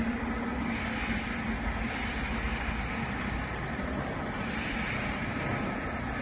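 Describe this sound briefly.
Stone CNC engraving machine running as it carves marble.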